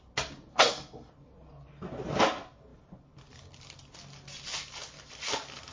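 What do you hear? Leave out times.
Handling noise from opening an Upper Deck Premier hockey box: irregular clicks and knocks from the box and its metal tin being handled and opened.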